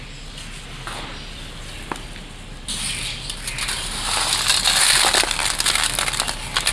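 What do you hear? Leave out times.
Dry sand-and-cement powder trickling through fingers into a pile, a soft gritty hiss.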